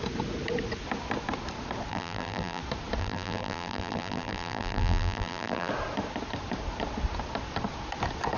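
Irregular sharp clicks and taps, about three or four a second, with one louder click near the end and a brief low rumble around the middle.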